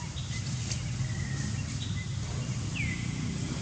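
Outdoor forest ambience: a steady low rumble with a few faint, high bird chirps, and one short falling whistle about three seconds in.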